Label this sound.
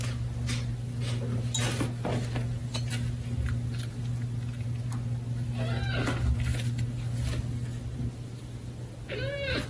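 kitten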